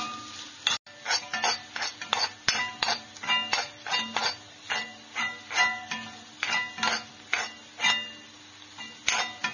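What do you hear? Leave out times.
Steel spoon scraping and tapping against a kadai as egg is scrambled into a sausage and grated-coconut thoran, over a steady frying sizzle.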